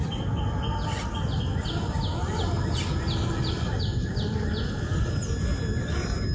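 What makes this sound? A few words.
bird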